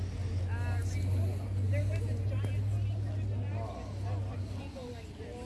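A motor vehicle engine running close by, a steady low rumble that fades about four and a half seconds in, with people talking in the background.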